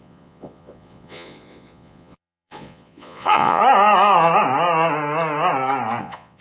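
A dog gives a long, wavering, howl-like whine, its pitch wobbling up and down for nearly three seconds from about halfway in, then starts another just before the end.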